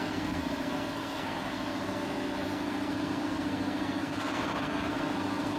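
A steady mechanical hum, like a motor running without a break, with a faint hiss over it that grows a little about four and a half seconds in.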